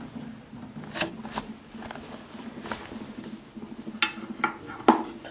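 Scattered light clicks and clinks from handling a porcelain toilet tank lid, with a sharp knock about a second in and a few more near the end, over a faint steady hum.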